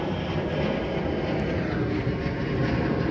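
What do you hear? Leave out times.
An engine drone that grows steadily louder as it approaches.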